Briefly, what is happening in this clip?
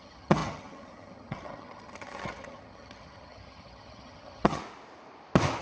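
Aerial fireworks going off.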